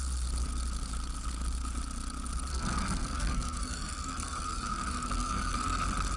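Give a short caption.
Racing kart engine running hard on track, a steady high buzz that wavers slightly a few times as the karts brake and accelerate through corners, over a heavy low rumble.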